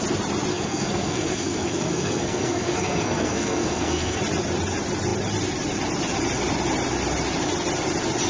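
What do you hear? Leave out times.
Touchless car wash machine running: a steady mechanical hum and hiss.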